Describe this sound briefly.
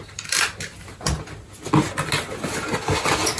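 A cardboard product box being cut open and unpacked: a handful of sharp snips and clicks from a blade working the box.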